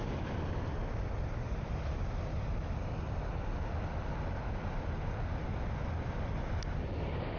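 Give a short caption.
Wind buffeting the camera's microphone: a steady low rumble, with a couple of faint clicks.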